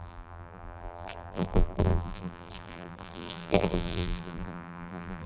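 Scattered knocks and clatter of a long pipe being carried and handled, with the loudest knock about three seconds in.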